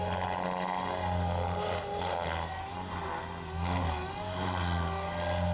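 SAB Goblin 500 electric RC helicopter in flight: a steady whine from the motor and rotor head, with rushes of blade noise that swell and fade every second or so as it manoeuvres.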